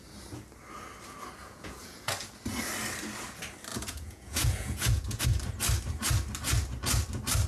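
Japanese nakiri knife shredding cabbage on a cutting board: after a few seconds of quieter rubbing and handling, quick even chopping strokes start about four and a half seconds in, about three a second.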